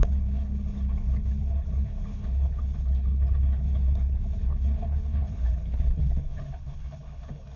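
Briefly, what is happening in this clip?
Muffled underwater rumble and sloshing from water moving past a camera held below a river's surface.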